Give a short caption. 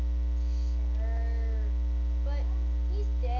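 Loud, steady electrical mains hum, the dominant sound. Faintly over it, a high-pitched voice slides up and down in short phrases.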